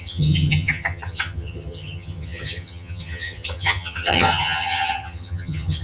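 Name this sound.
bird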